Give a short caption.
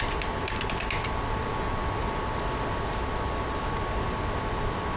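Computer keyboard typing, faint.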